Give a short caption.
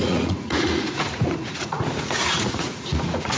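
Wooden kamishibai stage boxes being handled: several sharp knocks and clicks of the hinged wooden doors and box.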